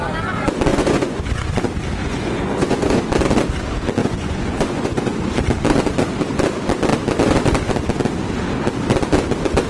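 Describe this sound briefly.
Fireworks display.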